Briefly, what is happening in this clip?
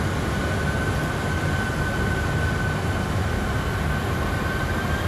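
Steady flight-deck noise of a Boeing 747 on final approach: deep, even airflow and engine noise with a thin, steady whine that wavers slightly in pitch.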